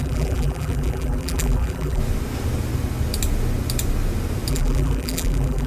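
Computer mouse button clicks, each a quick double tick of press and release, about six times over a steady low hum.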